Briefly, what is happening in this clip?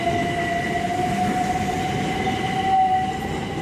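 Southeastern Class 375 electric multiple unit running along the platform, its wheels and running gear rumbling under a steady high whine.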